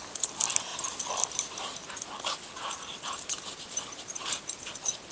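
Two dogs play-wrestling in snow: irregular scuffling and crunching with brief dog vocal sounds scattered through.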